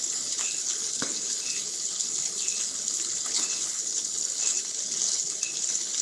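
Dagaa (omena), small dried lake fish, sizzling steadily in hot cooking oil in a pan, with scattered small clicks and scrapes from a spoon stirring it.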